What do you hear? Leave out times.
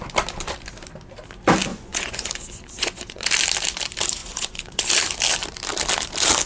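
Wrapper crinkling and tearing and cardboard rustling as a box of Panini Limited basketball cards is opened and the cards are taken out.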